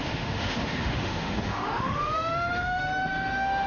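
Steady rush of surging tsunami floodwater mixed with wind on the microphone. About two seconds in, a siren winds up over about a second and then holds a steady tone.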